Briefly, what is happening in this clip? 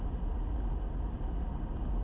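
A vehicle driving along a gravel road: a steady, loud, low road rumble with tyre and wind noise, and a few sharp ticks scattered through it.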